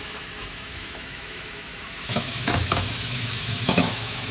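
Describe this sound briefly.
Stir-fry vegetables sizzling faintly in a hot wok.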